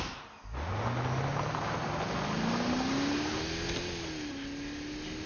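A car rushes past with a whoosh, cut off sharply about half a second in. Then a car engine revs hard, its pitch climbing steadily for about three seconds under acceleration, and holds high with two brief dips.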